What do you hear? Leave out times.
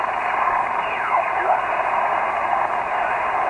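Elecraft KX2 transceiver's speaker playing 20-metre single-sideband band audio: narrow, telephone-like hiss with distorted voices of distant stations as the receiver is tuned across the band.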